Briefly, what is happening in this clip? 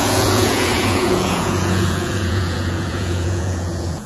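IC CE school bus engine heard from inside the cabin while driving.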